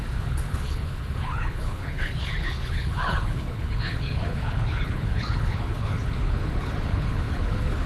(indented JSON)
{
  "title": "Nanchang Park, Zhongzheng Dist., Taipei City - in the Park",
  "date": "2017-02-03 18:09:00",
  "description": "in the Park, Child, Children's play area, Traffic sound",
  "latitude": "25.03",
  "longitude": "121.52",
  "altitude": "17",
  "timezone": "GMT+1"
}